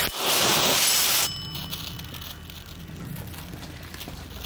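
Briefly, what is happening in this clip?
Standard e-match igniters firing in turn on green visco safety fuse.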